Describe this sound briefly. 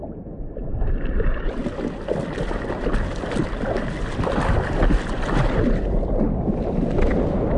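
Water splashing and rushing around a surfboard as it is paddled into a small wave and starts to ride it, with wind buffeting the microphone.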